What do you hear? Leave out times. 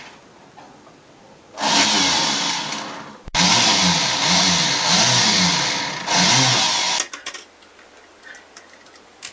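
Flexible-shaft rotary tool running in short bursts against a brass tube.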